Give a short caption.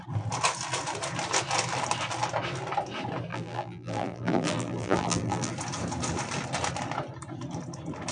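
A dog eating dry kibble from a stainless steel bowl: a dense run of quick, irregular crunches and clicks as the pellets are chewed and knocked about in the bowl.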